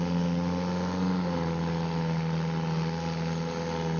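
Zetor 7441 tractor's diesel engine running flat out under heavy load as it drags the pulling sled, a loud, steady engine note holding one pitch.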